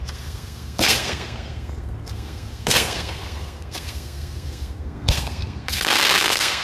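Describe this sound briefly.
RGS 'A Little of Everything' consumer firework cake going off.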